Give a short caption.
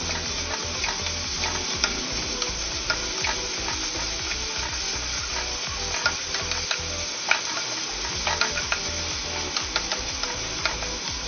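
Sliced onions and curry leaves frying in hot coconut oil in a kadai, sizzling steadily while a wooden spatula stirs and scrapes them, with many small clicks of the spatula against the pan.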